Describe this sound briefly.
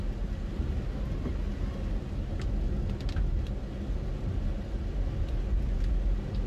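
Steady low rumble of a car's engine and tyres on a wet road, heard from inside the cabin, with a few faint ticks here and there.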